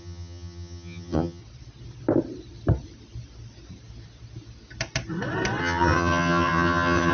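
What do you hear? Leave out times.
A few knocks.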